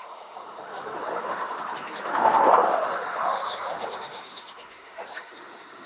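Welshpool and Llanfair Light Railway No. 823 'Countess', a Beyer Peacock 0-6-0 narrow-gauge steam tank engine, moving slowly with a hiss of steam that swells and then pulses quickly, about five beats a second. A songbird sings a run of repeated high notes over it.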